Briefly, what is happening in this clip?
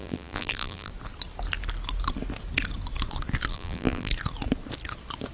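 Close-miked chewing of a dense, fudgy wagashi (Japanese flower-shaped confection): soft sticky mouth sounds with many small sharp clicks, one after another.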